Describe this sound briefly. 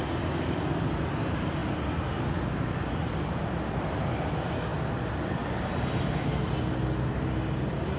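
Dense road traffic, mostly motor scooters and motorbikes with some cars, passing by steadily.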